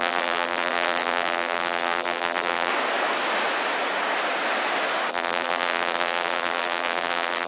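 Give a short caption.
Ocean surf heard as a steady wash of noise, with no separate wave breaks, only slight slow swells in loudness.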